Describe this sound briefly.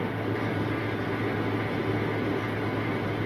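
Rice seed cleaning machine running, a loud, steady hum with several constant tones that never changes.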